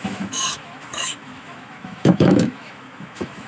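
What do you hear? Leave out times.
Hands squeezing and stirring sweet potato leaves in water in a metal pot: scattered knocks of fingers against the pot with short wet swishes.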